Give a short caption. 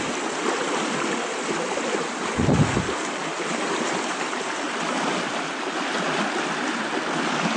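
Small forest river rushing over a shallow rapid, a steady even sound of running water.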